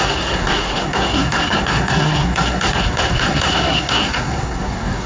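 Ryobi Kyocera BID10XR cordless impact driver slowly driving a screw into a board, its hammer mechanism going "tek tek tek" at about three to four blows a second over a faint motor whine, like turning a screw by hand. The impacting stops about four seconds in.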